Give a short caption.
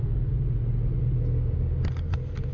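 Car interior road noise while driving: a steady low rumble of engine and tyres heard from inside the cabin.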